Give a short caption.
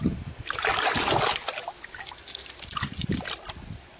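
Shallow water splashing and trickling in a few short bursts as hands scoop through it.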